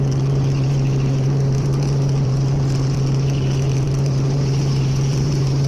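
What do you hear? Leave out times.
Robinson R44 helicopter heard from inside the cabin during lift-off and climb: its six-cylinder piston engine and rotors make a loud, steady, low drone that holds one pitch throughout.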